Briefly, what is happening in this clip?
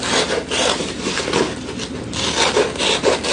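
Scissors snipping through a sheet of paper to cut out a circle: a run of short, quick cuts with the paper rustling as it is turned, and a couple of brief pauses.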